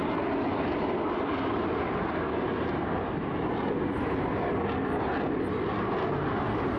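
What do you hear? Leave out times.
Loud jet engine noise from Blue Angels F/A-18 Super Hornets flying past.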